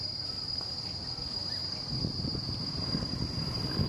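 Insects in the trees making a steady, high-pitched drone. An irregular low rumble joins in about halfway through.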